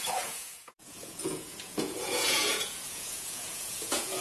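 A metal spatula stirring bottle gourd pieces and masala frying in an aluminium pot, with sizzling and scrapes and clinks of metal on the pot. The sound cuts out abruptly about a second in, then the sizzling and clinks resume.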